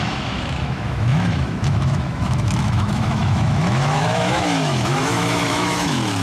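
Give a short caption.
One-ton class mud truck engine running hard. After a steady drone it revs up and down over and over in quick swoops of pitch.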